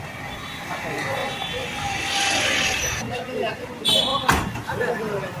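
Indistinct voices talking, with a hissing patch a little past one and a half seconds in and a single sharp knock about four seconds in.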